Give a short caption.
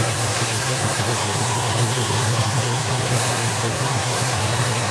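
Steady low hum under an even hiss, unchanging throughout.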